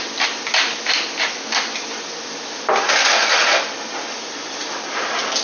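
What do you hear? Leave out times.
Pepper mill twisted by hand over a frying pan.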